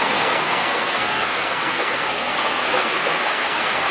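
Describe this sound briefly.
Storm surf on the Black Sea: waves breaking and washing over shoreline rocks, a steady rush of water.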